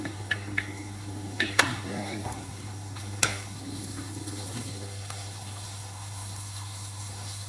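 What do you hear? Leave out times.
Boiled cauliflower florets dropped into a frying pan of hot oil with sautéed onion, garlic and anchovies, sizzling.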